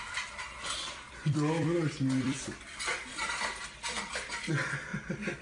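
A metal food bowl clanking and scraping on a tile floor as a puppy eats from it and pushes it along, in repeated short knocks. A low voice sounds briefly, about one and a half seconds in.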